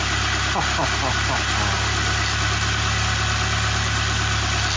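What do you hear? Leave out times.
Peugeot 206's 1.4-litre TU3 8-valve petrol engine idling steadily on its first run after a cylinder head rebuild.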